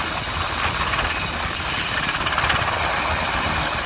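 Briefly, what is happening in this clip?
Sikorsky UH-60A Black Hawk helicopter running on the ground with its twin turboshaft engines and main and tail rotors turning: a steady mix of turbine and rotor noise, with a faint high whine in the later part.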